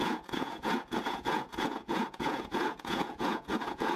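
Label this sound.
hand saw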